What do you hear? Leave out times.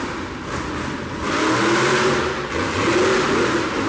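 Monster truck's big V8 engine revved up and down again and again as the truck drives and turns, loud and echoing in an arena.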